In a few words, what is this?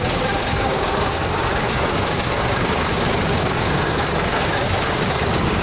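fire engine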